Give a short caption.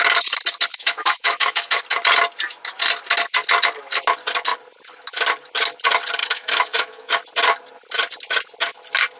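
Hand chisel paring oak by hand: a quick run of short scraping cuts that tick like a clock.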